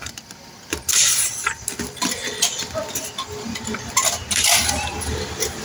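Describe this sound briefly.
A sheet of paper being folded and smoothed flat by hand on a wooden tabletop: scattered soft clicks, taps and rustles.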